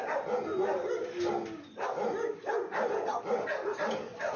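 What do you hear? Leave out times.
Many kennel dogs barking, yipping and howling together in a continuous, overlapping din.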